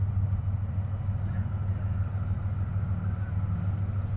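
Diesel-electric locomotive (Pakistan Railways RGE-20) running with a steady low rumble as it pulls a passenger train up the grade out of a tunnel.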